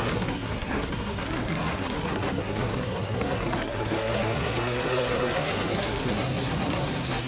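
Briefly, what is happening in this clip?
Honda motorcycle engine running at road speed, heard from the rider's seat under heavy wind rush on the phone's microphone. It is loud and steady, with the engine note rising slightly a few times.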